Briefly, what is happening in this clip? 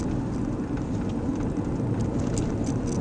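Steady road and engine noise of a car driving, heard from inside the cabin through a dashcam's microphone, with a few faint ticks.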